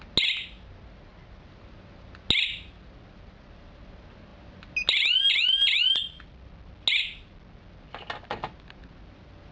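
GSM wireless alarm system beeping in response to key-fob remote button presses: two short high beeps a couple of seconds apart, then a rapid run of about five rising chirps lasting about a second, then one more beep. A few light clicks follow near the end.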